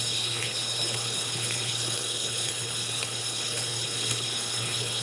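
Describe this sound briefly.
Electrical discharge machining of a razor blade with a drill bit as the electrode: a steady hum and high whine from the running setup.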